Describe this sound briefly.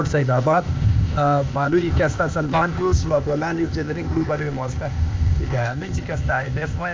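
A man speaking over a steady low rumble of street traffic.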